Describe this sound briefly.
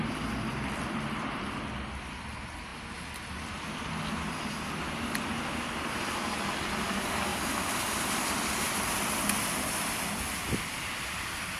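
Vehicle traffic on wet pavement.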